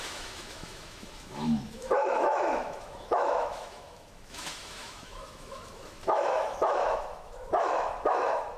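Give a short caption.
Dog barking.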